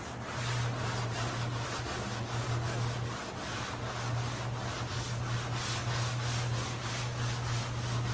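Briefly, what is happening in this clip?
Hand block-sanding the primed bedside panel of a Ford unibody truck: a sanding block rubbed back and forth over the panel in quick, even strokes. A low hum comes and goes underneath.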